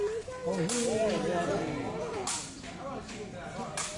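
Sharp cracks of a sepak takraw ball being kicked during a rally, two strikes about a second and a half apart.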